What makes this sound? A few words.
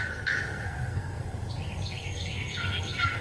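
turkey call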